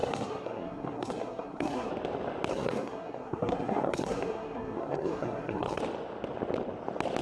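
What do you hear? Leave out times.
New Year's Eve fireworks going off all around: a dense, continuous volley of bangs and crackles from rockets and firecrackers.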